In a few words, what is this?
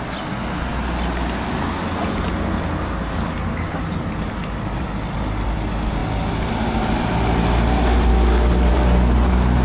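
motor vehicle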